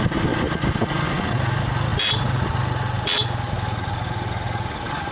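Motorcycle engine running steadily while riding. Two brief high chirps come about a second apart midway.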